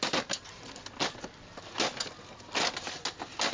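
Slats of a Brunner folding camping table's roll-up tabletop clacking against each other and the frame as the top is lifted off and folded together: about eight sharp, irregular clacks.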